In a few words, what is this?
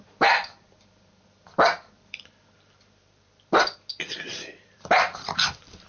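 dog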